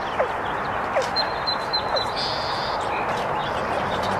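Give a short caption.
Small songbirds chirping in the background over a steady outdoor hiss.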